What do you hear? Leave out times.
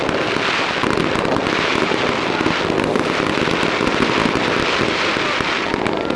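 Fireworks going off low over the water, with a dense, unbroken run of rapid pops and cracks over a continuous crackling hiss.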